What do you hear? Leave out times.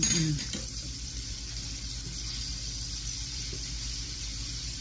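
Breaded chicken gizzards frying in olive oil in a skillet, a steady sizzle.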